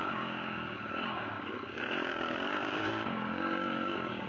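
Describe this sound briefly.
Pit bike engine revving up and falling off again and again as it is ridden on a dirt track, with frequent clattering knocks from the bike over the bumps.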